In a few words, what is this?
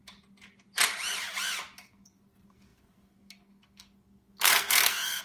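power ratchet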